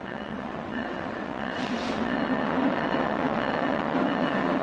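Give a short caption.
Diesel locomotive approaching out of a tunnel, its engine drone growing louder and rising slightly in pitch.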